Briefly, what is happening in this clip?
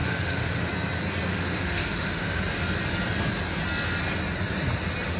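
Steady low rumble and hum of background noise, with a few faint clicks.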